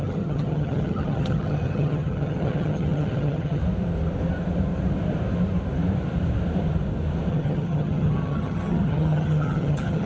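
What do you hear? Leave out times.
Several saloon stock car engines running together as the cars lap in a line, with now and then a brief rev that rises and falls.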